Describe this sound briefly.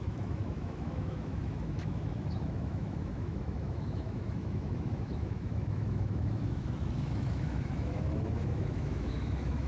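Wind buffeting the microphone: a low, uneven rumble that swells and eases, over faint open-air background.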